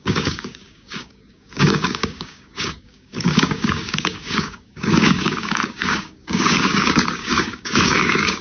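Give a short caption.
Slime being squeezed and kneaded by hand.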